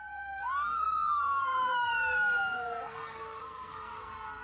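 Ambulance siren wailing as the ambulance drives past. Each cycle rises quickly and falls slowly, about every two and a half seconds. It is loudest a little past the middle, then fades as the ambulance moves away.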